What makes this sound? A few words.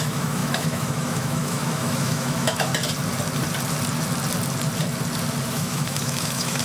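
frying food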